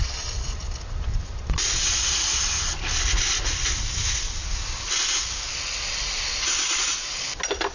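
Garden hose's multi-nozzle hand sprayer spraying water with a loud, steady hiss. The spray starts suddenly about one and a half seconds in and stops about a second before the end. The sprayer's squeeze handle has been pressed as the hose is wound onto the reel, so it sprays unintentionally.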